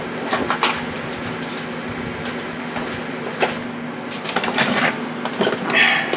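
Objects being handled and moved about on a workbench while someone searches for something: a few scattered knocks and clatters over a steady low hum.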